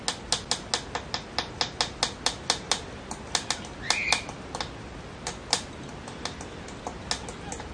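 Small metal perch jig lure tapping as it is jigged under the ice: a run of sharp clicks, about four a second at first, then sparser.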